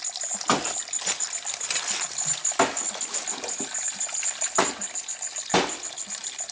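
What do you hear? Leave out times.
Thin stream of water trickling steadily into cupped hands and onto leaf litter as something is rinsed under it.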